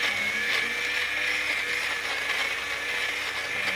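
Battery-powered electric fabric shaver running steadily over knit fabric: a constant high motor whine with faint scratchy ticks as its spinning blades cut off the pills.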